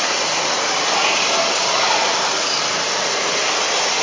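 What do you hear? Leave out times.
Steady background hiss with a constant, thin high-pitched whine and no monkey calls, ending in a single sharp click.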